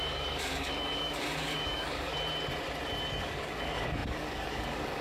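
Mobile crane truck's reversing alarm beeping, about one high beep a second, over the steady running of its diesel engine.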